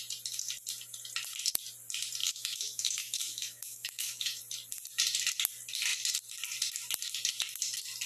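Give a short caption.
Hot oil in a wok crackling and popping around mustard seeds and dal.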